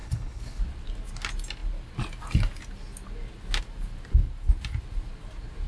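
A few light clicks and knocks spread through: a Fluke 79 multimeter's rotary dial being turned to DC volts and its test probes handled on the bench.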